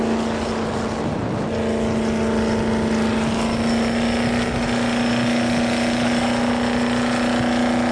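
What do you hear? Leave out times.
Jet boat engine running at speed.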